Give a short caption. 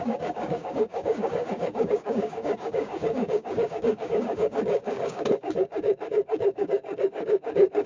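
Hand saws cutting through logs in rapid, repeated back-and-forth strokes.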